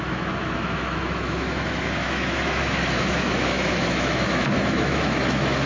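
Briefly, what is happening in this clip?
Cummins 8.3-litre diesel engine of a 1995 Ford LT8000 mixer truck running steadily, its tone shifting a few times.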